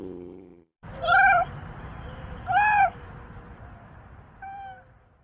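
A lynx giving three short calls, each rising then falling in pitch, the third much fainter than the first two. A thin, steady high whine runs beneath them.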